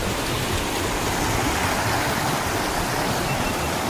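Shallow, fast river rushing over rocks and boulders: a steady rush of white water.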